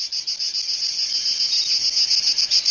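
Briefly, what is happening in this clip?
Insects chirring in a dense, rapid, high-pitched pulsing chorus.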